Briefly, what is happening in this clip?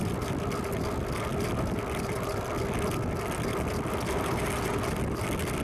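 Steady wind and road noise from a camera on a moving bicycle.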